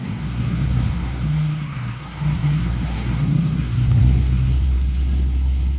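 A motor engine running, its pitch rising and falling in steps as if revving. There is one light metallic clink about two and a half seconds in.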